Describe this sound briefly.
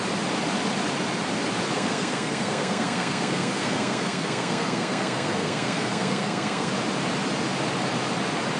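Steady, even rushing noise of a rail-car coal unloading system at work, its main discharge conveyor running and carrying coal.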